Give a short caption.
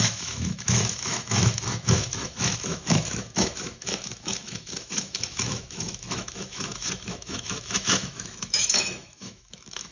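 A bread knife sawing through the crisp crust of a freshly baked sourdough loaf.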